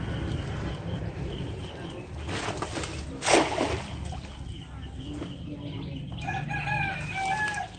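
A rooster crows once, a stepped call of about a second and a half near the end. A short loud noise comes about three seconds in.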